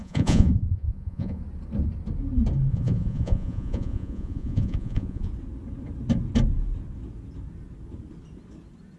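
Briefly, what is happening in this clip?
A ute towing a horse float driving past on gravel: a low engine and tyre rumble, with the float knocking and rattling over bumps.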